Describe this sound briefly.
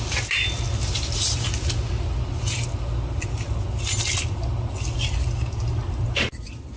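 Hand file rasping on the steel of a vintage hatchet-hammer multitool clamped in a vise.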